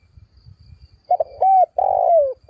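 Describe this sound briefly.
Spotted dove cooing.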